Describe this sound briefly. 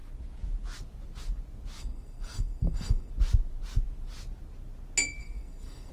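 Off-camera handling noise.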